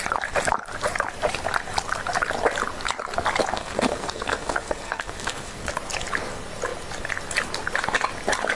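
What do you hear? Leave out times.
Doberman pinscher eating raw meat: continuous wet chewing, biting and smacking.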